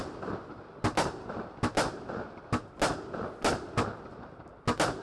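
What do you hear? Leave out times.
A 1-inch blue peony fireworks cake firing shot after shot.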